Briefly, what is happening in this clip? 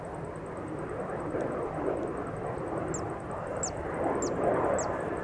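Jet noise from an AMX's single Rolls-Royce Spey turbofan as the jet flies past with its landing gear down on approach.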